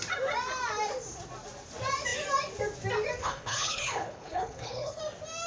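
A woman's high-pitched, wordless vocalizing: squeals and wails that swoop up and down in pitch, several in quick succession.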